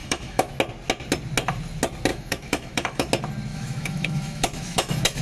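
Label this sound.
engine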